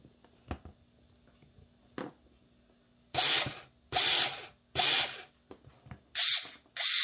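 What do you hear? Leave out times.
Airsoft AEG motor pulsed in short bursts, spinning the freshly shimmed helical gear set of a partly assembled Version 3 gearbox.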